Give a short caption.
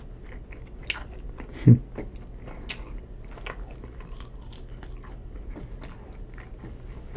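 A person chewing crinkle-cut French fries close to the microphone: soft, wet mouth clicks and smacks.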